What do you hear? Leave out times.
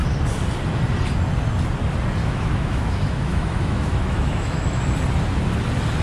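Steady rumble of road traffic, heaviest in the low end, with a few faint clicks of activity over it.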